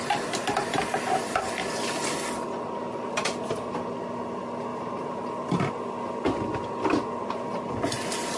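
Kitchen clatter: rapid clinks and knocks of dishes or utensils over a hiss that cuts off about two and a half seconds in, then a few scattered knocks over a steady hum.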